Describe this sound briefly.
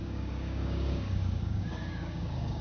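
Motorcycle engine running at low speed, a steady low rumble with no change in pitch.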